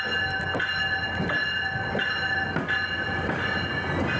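GO Transit bilevel coaches rolling slowly past, wheels clicking over rail joints and switches. Over this, a bell rings steadily, struck about once every 0.7 seconds.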